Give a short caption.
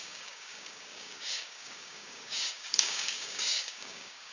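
Cooking sounds: irregular sharp clicks and knocks with a few short scrapes, over a steady high hiss.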